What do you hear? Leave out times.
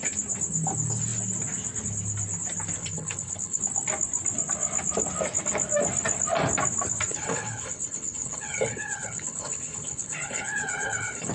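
Crickets chirping in a steady high trill.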